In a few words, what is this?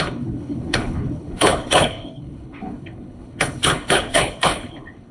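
angle grinder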